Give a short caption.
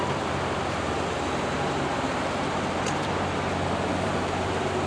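Steady city street noise.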